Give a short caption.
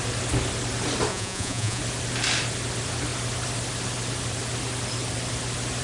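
Steady hiss and low hum, with a few sharp plastic clicks scattered through and a brief rustle later on, as of Lego bricks being handled and snapped together.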